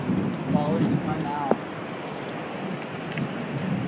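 Wind on the microphone, a steady rushing noise, with brief faint voices in the first half and a single sharp click just under halfway through.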